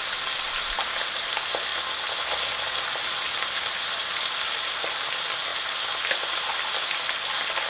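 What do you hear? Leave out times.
Unsmoked back bacon rashers frying in a carbon steel pan: a steady sizzle with fine crackles and spits throughout.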